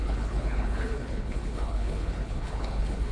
萬華, Taipei City, Taiwan - Underground street